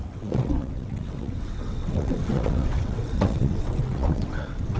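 Wind buffeting the camera microphone on an open boat, a dense low rumble. A few short, sharp knocks or splashes cut through it, the loudest about three and a half seconds in.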